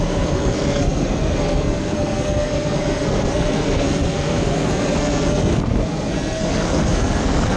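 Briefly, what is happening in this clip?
Wind buffeting the microphone on a moving cable car, with a faint steady hum underneath.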